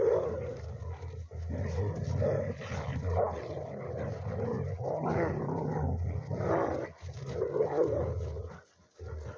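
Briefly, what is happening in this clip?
Several dogs play-fighting, growling and barking in irregular bursts as they wrestle.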